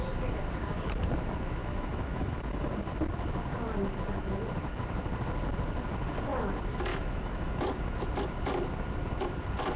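Loud, steady hiss and rumble with faint voices under it, and a run of sharp clicks in the second half as small magnets are snapped one after another onto a red plastic disc.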